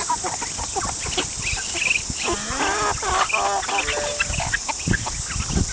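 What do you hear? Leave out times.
A flock of chickens clucking busily and without a break.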